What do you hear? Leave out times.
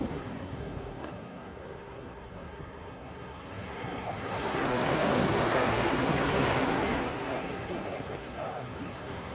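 Ocean surf breaking against sea cliffs, a steady wash that swells and falls back in slow surges.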